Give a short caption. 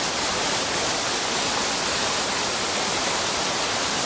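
Brook in spate after heavy rain pouring over a weir and churning in the pool below: a loud, steady rushing hiss of water that does not change.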